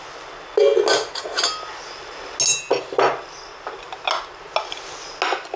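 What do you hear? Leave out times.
Stainless-steel saucepan, tea strainer and glass mug clinking and knocking as they are handled and set down on a tabletop cooktop.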